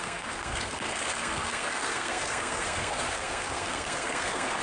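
Choppy sea water washing and splashing against a small boat, with a steady, even rush of noise and some wind rumble.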